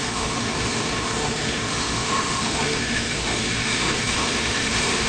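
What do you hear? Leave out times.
Pneumatic needle scaler hammering rapidly against the rusty steel frame rail of a Triumph TR6 chassis, a steady fast rattle. The way the needles strike is used to tell solid steel from rust-rotted metal they would punch through.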